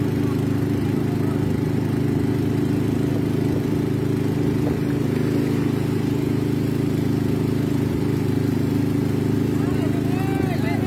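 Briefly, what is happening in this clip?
Small boat engine running steadily at an even pitch, heard from on board while moving through floodwater.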